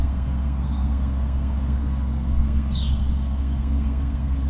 Rue des Roises, Piney, France - Parc autour du collège des Roises
Espace vert entourant le collège des Roises avec un petit court d'eau
16 January 2022, ~11:00